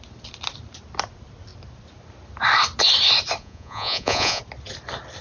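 A girl whispering to herself in two short breathy stretches about two and four seconds in, with a few faint clicks before.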